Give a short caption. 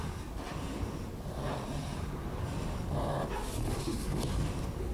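Pen drawing a line along a plastic set square on paper, making short soft scratching strokes.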